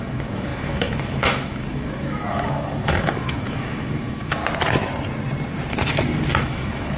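A folded paper checklist leaflet being unfolded and handled: scattered soft crackles and snaps of paper, the sharpest about a second in, over a faint low hum.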